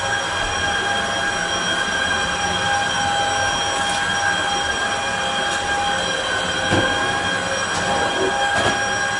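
Upright vacuum cleaner running on carpet: a steady motor whine over a rushing of air, with a couple of light knocks in the second half.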